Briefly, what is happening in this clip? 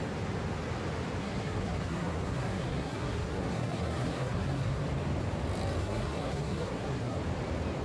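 Steady low rumble of wind buffeting the phone's microphone, over the wash of surf breaking on the shore.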